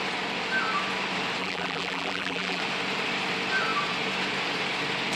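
Sound systems of MTH O gauge model diesel locomotives idling: a steady diesel-idle hiss and hum. A faint short falling chirp comes about every three seconds.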